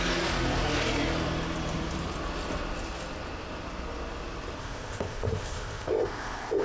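Street traffic: a car passing about half a second in, over a steady low hum. A few short knocks near the end.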